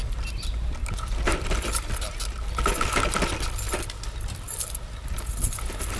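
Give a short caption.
Wind buffeting the microphone of a bicycle-mounted action camera while riding, a steady low rumble, with tyre noise and frequent clicks and rattles from the bike over the pavement.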